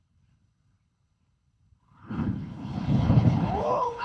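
Clay matka pot packed with thousands of match heads igniting all at once: a loud rushing whoosh of flame that starts suddenly about two seconds in and holds to the end.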